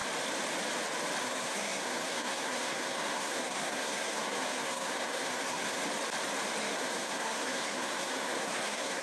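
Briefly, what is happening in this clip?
Hillsborough River rapids rushing.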